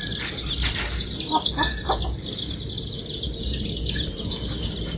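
A few faint, short chick peeps over a steady high background hiss, most of them between about one and a half and two seconds in.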